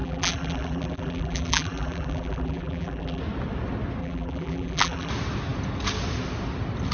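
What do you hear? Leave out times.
Honour guard's rifle drill and marching on a marble floor.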